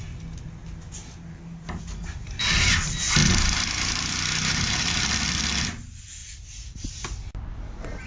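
Cordless drill running into the black plywood cabinet panel for about three seconds, starting about two and a half seconds in, with a few handling clicks and knocks before and after.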